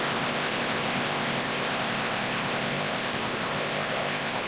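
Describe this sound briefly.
Steady, even hiss with a faint low hum underneath.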